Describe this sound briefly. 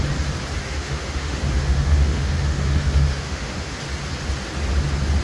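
Hurricane wind and heavy rain.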